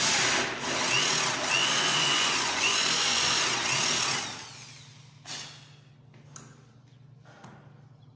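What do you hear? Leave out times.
Cordless drill boring a cup hole for a concealed hinge into a laminated wood cabinet door. A short burst comes first.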